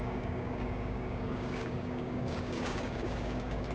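Steady low machine hum holding a constant pitch, with faint rustling and a light knock of items being handled in the second half.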